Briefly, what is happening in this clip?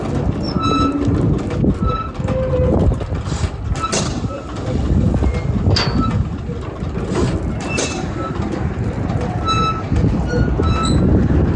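Hit-and-miss engine running a rusty Ferris wheel.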